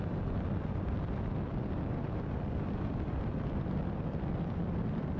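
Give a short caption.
Yamaha Ténéré 700's parallel-twin engine running steadily under way, its note wavering slightly, with wind rushing over the microphone.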